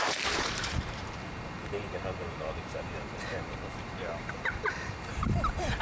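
A single loud rifle shot from a scoped rifle, a sharp crack just after the start that rings away over most of a second. Faint voices follow near the end.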